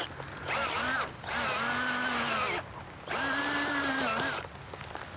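Handheld power drill boring into garden soil to make a deep planting hole: three runs of about a second each, the motor's pitch rising and falling in each.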